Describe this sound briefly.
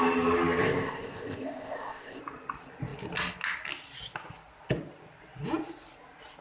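Sheet of origami paper being handled and folded on a tabletop: irregular rustling, crinkling and the scrape of fingers pressing creases.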